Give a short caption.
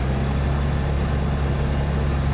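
All-terrain vehicle engine running steadily as the vehicle crawls along at walking pace, heard from inside the cab.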